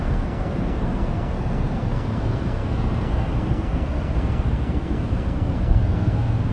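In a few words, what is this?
rushing water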